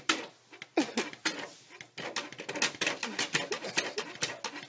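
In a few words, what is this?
dog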